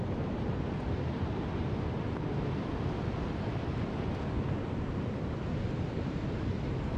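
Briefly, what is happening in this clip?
White-water river rapids rushing steadily, a continuous even noise of churning water.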